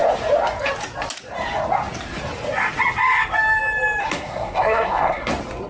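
A rooster crows once, about three and a half seconds in. Around it are the knocks and clatter of wooden boards and poles being wrenched off a makeshift shack.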